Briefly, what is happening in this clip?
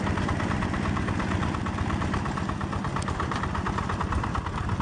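The single-cylinder diesel engine of a Yanmar walk-behind hand tractor runs steadily with a fast, even chugging while it pulls a plow and cage wheels through paddy mud.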